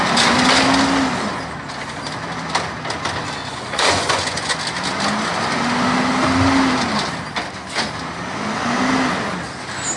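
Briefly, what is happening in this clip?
Diesel engine of a Peterbilt 320 side-loader garbage truck pulling up, its pitch rising and falling several times, with short air-brake hisses. In the latter part the engine revs repeatedly as the Amrep hydraulic arm reaches out for the cart.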